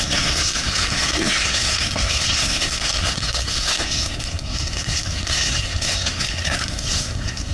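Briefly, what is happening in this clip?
Packaging being handled and opened by hand.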